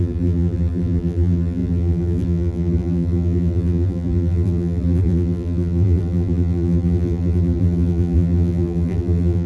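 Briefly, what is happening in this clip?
Steady low roar of a Boeing 777's engines and airflow, heard from inside the passenger cabin during the climb after takeoff.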